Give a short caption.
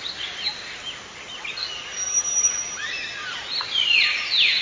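Songbirds singing.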